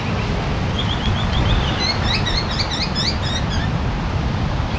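Wind rumbling on the microphone over a steady rush of surf. A bird chirps a quick run of short rising notes about half a second in, then a louder, faster series of chirps for about two seconds.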